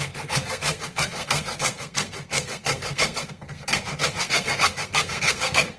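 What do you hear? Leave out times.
Small handsaw cutting through a plastic transducer housing clamped in a vise: rapid, even back-and-forth strokes.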